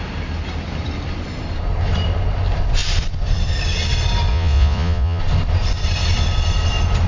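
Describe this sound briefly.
A train passing close by with a heavy, steady rumble, and brief high-pitched wheel squeals now and then.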